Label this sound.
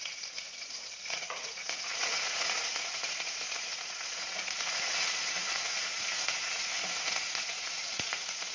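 frying oil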